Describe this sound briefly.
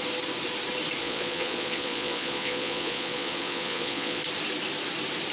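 Steady rain hiss with scattered single drops ticking and dripping at uneven intervals, over a faint held tone.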